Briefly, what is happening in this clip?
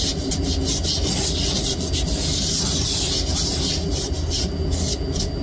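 Small paintbrush rubbing and scrubbing red paint onto paper, a soft scratchy swishing made of many short strokes.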